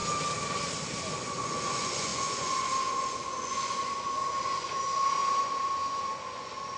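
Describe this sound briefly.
Boeing EA-18G Growler's twin General Electric F414 turbofans.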